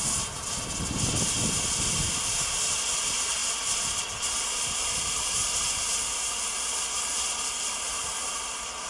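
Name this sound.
flare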